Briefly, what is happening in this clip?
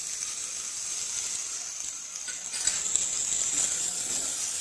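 Steel spoon stirring diced vegetables in a nonstick kadai, with irregular clinks and scrapes.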